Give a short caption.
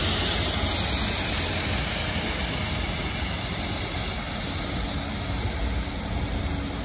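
Diesel-hauled rail wash train passing close by.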